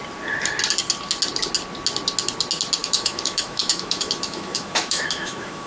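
Rapid light ticking and clicking of fly-tying thread and tools being worked at the vise as the thread is wound around the fly and drawn tight. There is a sharper click about five seconds in.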